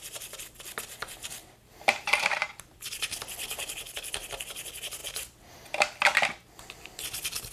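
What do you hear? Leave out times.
A toothbrush scrubbing a solvent-wet metal differential part over a rag: steady bristle scratching.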